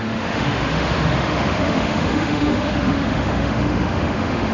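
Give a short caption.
Supercar engines running in slow street traffic, one car after another.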